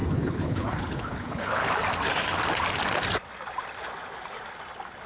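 Water washing at a river shore: a steady rushing noise that grows louder about one and a half seconds in, then drops off suddenly to a softer wash of small waves breaking on pebbles.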